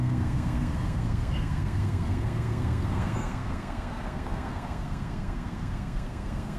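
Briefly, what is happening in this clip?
City road traffic noise: a steady din of passing cars and buses.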